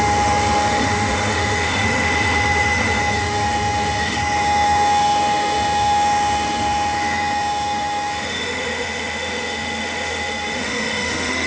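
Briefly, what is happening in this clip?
5 HP maize cattle-feed grinder, driven by an electric motor through a belt, running with a steady high whine from its spinning rotor.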